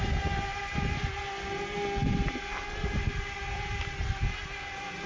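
DJI Mavic Mini quadcopter hovering, its propellers giving a steady, multi-toned whine. Gusts of wind rumble on the microphone underneath.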